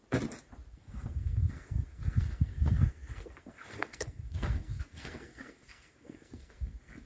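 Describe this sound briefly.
Footsteps on loose rock and stony ground, uneven and irregular.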